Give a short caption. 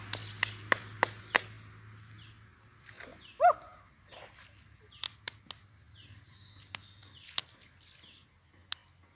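Two short animal calls.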